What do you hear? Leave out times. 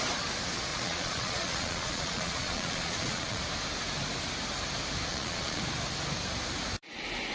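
Floodwater spilling over a river weir: a steady rush of water.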